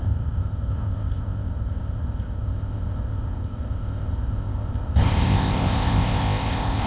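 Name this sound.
engine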